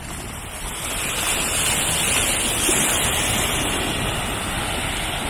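Wind buffeting the microphone over the wash of shallow sea water lapping at the shore, growing louder about a second in.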